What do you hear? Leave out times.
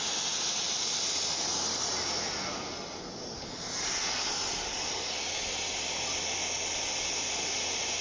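A radio-controlled Shok Jet model jet's engine running hard as the model rolls down the runway and climbs away, a steady rushing whine.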